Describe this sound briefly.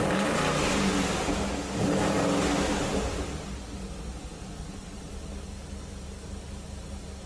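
Porsche Cayenne S 4.8-litre V8 running just after a cold start, heard at the exhaust.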